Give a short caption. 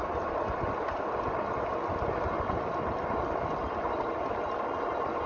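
E-bike riding on coarse asphalt under pedal assist.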